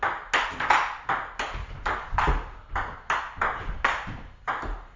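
Table tennis rally: the ball clicking off the rubber paddles and bouncing on the table in quick alternation, about three to four sharp clicks a second.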